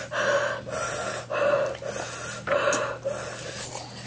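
A person puffing hard breaths through pursed lips, three times about a second apart, trying to cool a mouth burning from very hot chicken wings.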